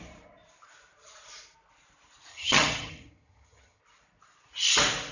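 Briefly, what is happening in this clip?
Three hard strikes landing on focus mitts: gloved punches smacking the pads, each a sharp slap with a short echo.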